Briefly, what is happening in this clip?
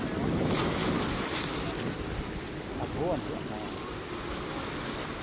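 Wind buffeting the microphone over choppy sea water lapping against shore rocks.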